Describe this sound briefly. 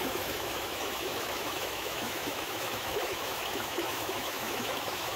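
A small rocky river flowing steadily: a constant wash of water running over stones.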